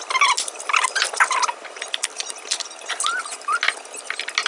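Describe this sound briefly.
Sheet of adhesive vinyl being handled and pressed onto a glass mug, crinkling and crackling in irregular bursts with short clicks as it is smoothed onto the glass.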